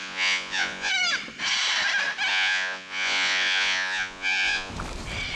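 Birds squawking: a run of about eight harsh, screechy calls in quick succession, some short and some drawn out, fading out near the end.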